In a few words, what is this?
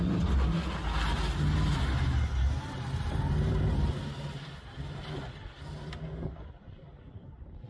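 race car engine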